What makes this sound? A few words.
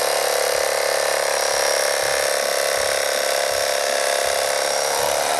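electric knife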